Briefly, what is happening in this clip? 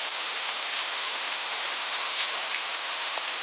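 Light rain falling steadily: an even, high-pitched hiss sprinkled with many separate sharp ticks of single drops landing.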